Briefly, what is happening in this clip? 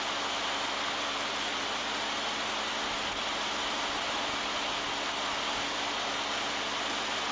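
RENFE class 354 diesel locomotive hauling a Talgo Pendular train as it approaches and passes close by.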